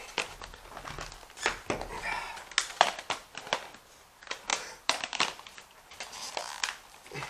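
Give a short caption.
Hard plastic parts of a PJ Masks Deluxe Battle HQ playset tower clicking and knocking irregularly as they are handled and pressed together by hand, the pieces not snapping into place.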